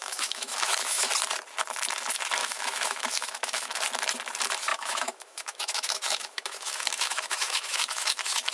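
Crinkling and rustling of a kraft-paper padded mailer (Jiffy Green bag) being pressed and turned over by hand, a dense crackle with a brief lull a little past halfway.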